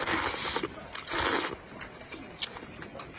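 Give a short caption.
Rice noodles being slurped in noisy sucking bursts.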